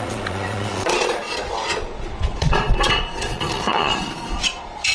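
Irregular metal clanks and knocks at the cast-iron door of a wood-fired bread oven as it is being lit. For the first second, an espresso machine's pump hums steadily as it pours.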